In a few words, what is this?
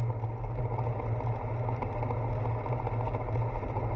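bicycle ride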